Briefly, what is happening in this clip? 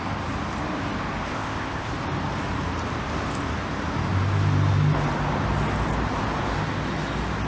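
Steady road traffic noise.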